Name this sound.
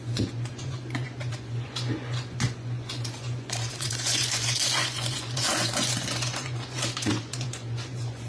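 card pack wrapper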